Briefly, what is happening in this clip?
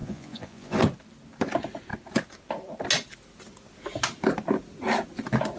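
Clear plastic shrink-wrap being picked at, torn and peeled off a Panini Infinity trading-card hobby box, crinkling in short irregular bursts with scattered sharp clicks and taps.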